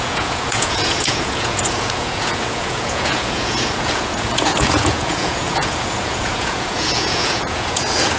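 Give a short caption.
Scattered light metallic clicks and rattles of a chainsaw chain and bar being handled by hand, over a faint steady background hum.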